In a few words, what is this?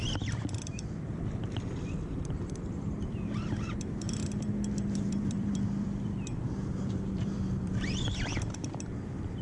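wind noise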